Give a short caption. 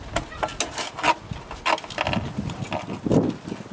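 Scissors snipping and cutting through a thin plastic milk bottle, with the plastic crackling and crinkling as it is cut and bent. Several dull knocks as the bottle is handled against the table.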